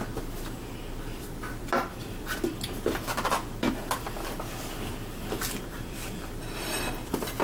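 Dinner plates and cardboard takeout boxes being handled and set down on a table: scattered knocks and clinks, the sharpest about two seconds in and a few more near the end.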